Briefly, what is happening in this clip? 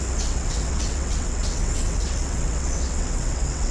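Steady background noise: a low mains-like hum under a high, steady whine, with a few faint high ticks.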